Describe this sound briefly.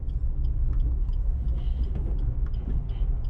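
Suzuki Eeco with its 1.2-litre engine driving along: a steady low rumble of engine and road noise, with many faint, irregular ticks scattered through it.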